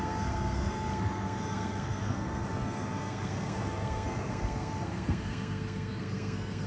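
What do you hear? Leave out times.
Tractor engine running steadily.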